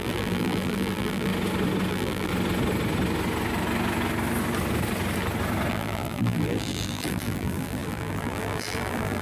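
An engine idling steadily throughout, with a few sharp knocks in the last few seconds.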